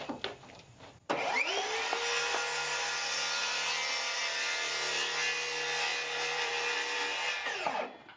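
Circular saw spinning up about a second in, running steadily for about six seconds as it cuts through wooden porch decking planks, then winding down.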